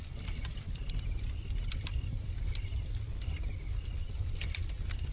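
Bonfire burning, with a steady low rumble under irregular sharp crackles and pops from the burning wood.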